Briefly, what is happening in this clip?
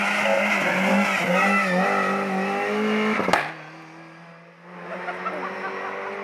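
A saloon rally car's engine revving hard through a hairpin, its pitch rising and falling with throttle and gear changes.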